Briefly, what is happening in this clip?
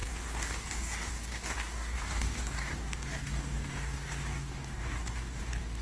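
Wheelchair and handcycle wheels and footsteps crunching on a crushed-stone trail, the crunching thinning out as they move away, over a steady low wind rumble on the microphone.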